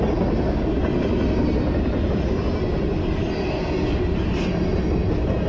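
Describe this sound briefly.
Freight train of covered hopper cars rolling past at speed: a steady, loud rumble of steel wheels on rail with a regular clickety-clack.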